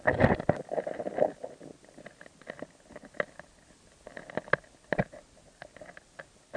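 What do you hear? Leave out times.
Muffled underwater sound from a camera held beneath the surface of a shallow, stony river: irregular clicks and knocks with bursts of gurgling rumble.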